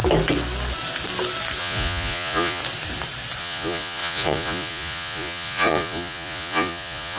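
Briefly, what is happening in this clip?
Onions and ground spices frying in butter and oil in a stainless-steel pan with a steady sizzle. A spatula stirs them, with irregular knocks and scrapes against the pan.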